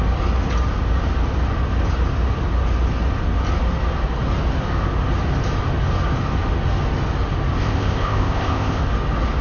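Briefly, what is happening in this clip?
Diesel-electric locomotive idling: a steady, heavy low rumble with a faint constant whine above it, unchanging throughout.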